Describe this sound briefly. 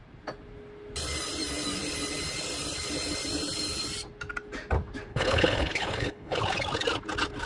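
A ball-peen hammer taps metal on an anvil a few times.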